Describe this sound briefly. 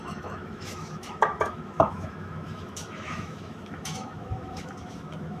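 A few light clinks and knocks of dishes and utensils being handled.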